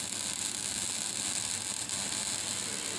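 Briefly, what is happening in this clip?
Electric arc welding: the arc gives a steady high hiss with a few faint crackles.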